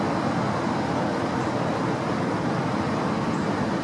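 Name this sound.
wind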